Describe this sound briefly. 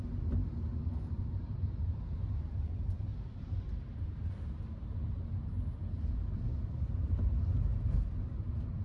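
Cabin noise of a Hyundai HB20 1.6 automatic creeping through city traffic on a wet road: a steady low rumble of engine and tyres.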